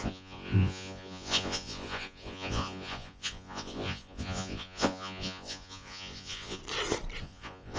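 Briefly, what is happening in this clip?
Close-miked open-mouth chewing and lip smacking as a baked chicken quarter is bitten and the meat torn off. Dense, irregular wet clicks and small crunches.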